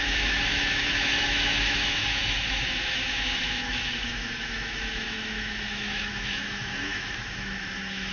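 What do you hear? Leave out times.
Polaris two-stroke snowmobile running at speed, with track and wind noise over the engine. The engine pitch holds high.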